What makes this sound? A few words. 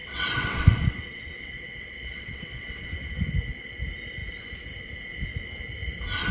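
elephant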